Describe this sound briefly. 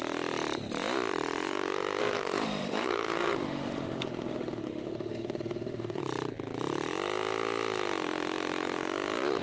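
Kawasaki KLX dirt bike's single-cylinder four-stroke stroker engine revving up and down under hard riding, its pitch climbing and falling again and again with the throttle and shifts.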